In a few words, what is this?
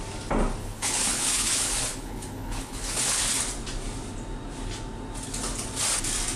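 aluminium foil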